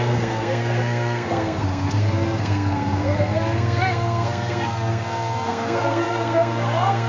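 An engine running steadily at an even pitch, with people's voices over it.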